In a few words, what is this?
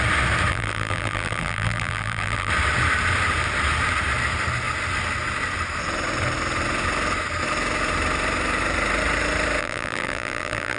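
kart engine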